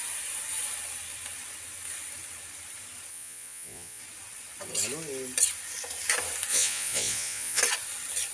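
Balut eggs, green chilies and onion sizzling steadily in oil and liquid seasoning in a metal wok. From about five seconds in, a metal spatula scrapes and clanks against the wok again and again as the mix is stirred.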